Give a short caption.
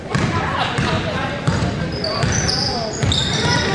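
A basketball bouncing on a hardwood gym floor among the shouts of players and spectators, echoing in a large gym.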